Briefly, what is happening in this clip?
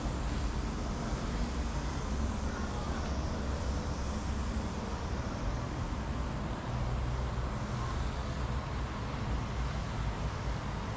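Steady road traffic noise: a continuous low rumble of passing vehicles with no single vehicle standing out.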